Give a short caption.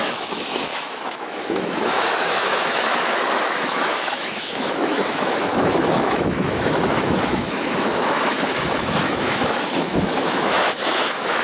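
Snowboard sliding and scraping over rough, hard-packed snow while riding downhill, with wind buffeting the microphone. A loud, continuous rushing noise.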